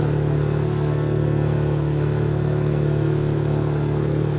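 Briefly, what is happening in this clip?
Suzuki DF6A 6 hp single-cylinder four-stroke outboard running steadily at cruising throttle, pushing a jon boat along. It is fed from an external fuel tank and running smoothly.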